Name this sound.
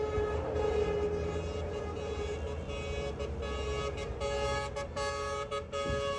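vehicle horn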